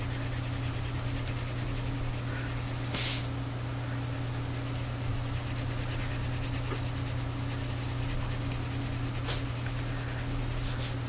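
Watercolour pencil scratching and rubbing faintly on paper as lily petals are shaded, with a few brief louder strokes. A steady low hum runs underneath.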